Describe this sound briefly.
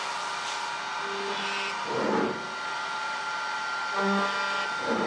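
CNC router spindle running with a steady high whine as it trims a thermoformed plastic part.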